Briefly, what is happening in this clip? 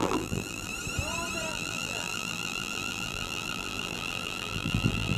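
Class 350 Desiro electric multiple unit pulling away, its electric traction equipment giving a steady two-tone whine over the low rumble of the train.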